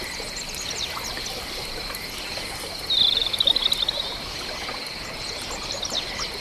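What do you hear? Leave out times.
Pond ambience: water trickling under a steady high whine.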